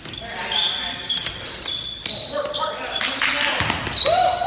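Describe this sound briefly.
Basketball game in a gym: a ball bouncing on a hardwood court in short sharp knocks, with indistinct shouts and chatter from players and spectators echoing in the hall.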